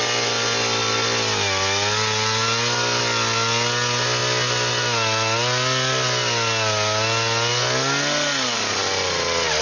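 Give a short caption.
Power tool motor running loud and steady.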